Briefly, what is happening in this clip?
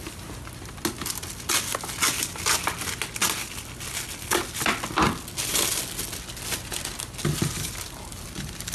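Plastic cling wrap being pulled, torn and crinkled as it is pressed tightly around a foil-wrapped burger, in scattered crackles throughout.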